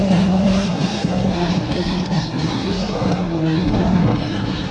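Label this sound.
dirt bike engine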